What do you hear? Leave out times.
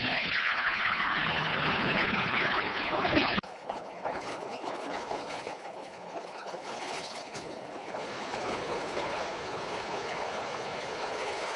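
A tractor engine runs hard.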